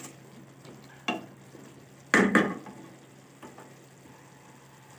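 A spatula stirring and scraping a potato, pea and tomato masala in a frying pan as it is fried down, with a faint sizzle under a few short scrapes; the loudest scrape comes a little over two seconds in.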